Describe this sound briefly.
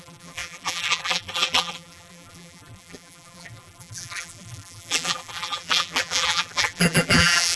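Plastic soda bottle being handled and drunk from at a desk.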